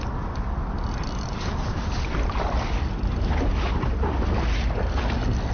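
Wind rumbling on the microphone, with a few scuffing, crunching steps on the wet sand and leaves of a riverbank from about halfway through.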